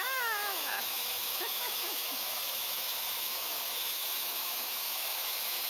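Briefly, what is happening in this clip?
Parrot AR Drone quadcopter's four rotors whirring steadily as it hovers.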